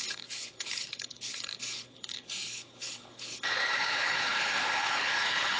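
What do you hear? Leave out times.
Masking tape and paper being peeled off freshly painted window trim, crackling and tearing in quick runs, with a few sharp snaps.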